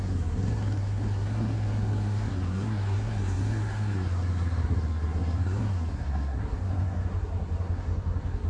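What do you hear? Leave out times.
ATV engine running at low speed with a steady low hum.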